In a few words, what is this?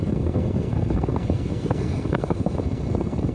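motor scooter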